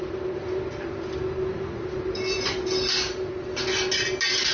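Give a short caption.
Electric arc welding on steel bars.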